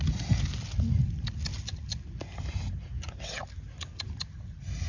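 Hands rustling through grass and pulling white wild mushrooms off a tree trunk: scattered scrapes, rustles and small snaps over a steady low rumble.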